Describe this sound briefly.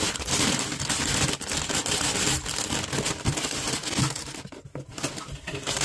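Thin plastic bags crinkling and rustling as they are handled and pulled open.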